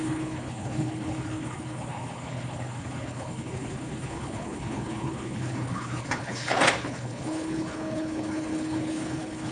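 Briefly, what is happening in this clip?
Komatsu PC70 hydraulic excavator running steadily while it digs, with a humming tone that comes and goes as the arm and bucket work. A few sharp knocks.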